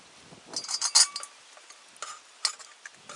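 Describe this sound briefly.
Light metallic clinks and taps as a dial thermometer is handled and fitted into the lid of a stainless steel billy pot.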